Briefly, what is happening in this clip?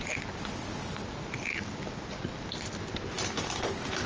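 Russian tortoise biting and chewing raw bean sprouts.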